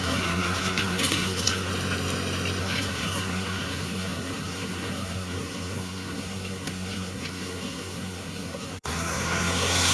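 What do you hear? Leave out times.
Valtra T151 tractor's 6.6-litre six-cylinder diesel engine running steadily, heard in three abrupt cuts.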